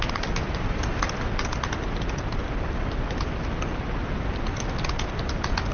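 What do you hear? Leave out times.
Computer keyboard being typed on: faint, irregular key clicks in quick runs separated by short pauses.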